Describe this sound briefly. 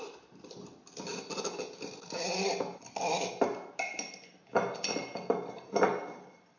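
A wine bottle being opened by hand with a manual corkscrew: irregular metal scraping, squeaking and clinking against the glass as the corkscrew is worked into the cork and levered.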